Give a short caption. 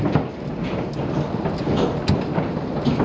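Heavy hail pelting down, heard through a window: a dense, steady clatter of countless hailstone impacts.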